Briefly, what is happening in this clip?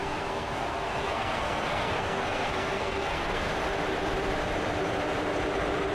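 A train running past on the line.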